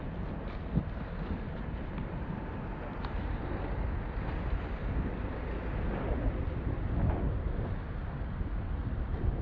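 Steady wind buffeting the microphone of a moving camera, with a low rumble underneath and a single sharp knock about half a second in.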